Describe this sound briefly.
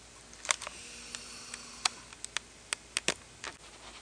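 A series of quiet, scattered light clicks and taps, about a dozen.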